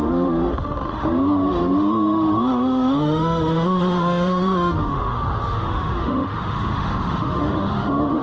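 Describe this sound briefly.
125cc two-stroke motocross bike's engine revving hard, its pitch repeatedly climbing and dropping as the rider accelerates, shifts and backs off around the track, heard from a helmet-mounted camera.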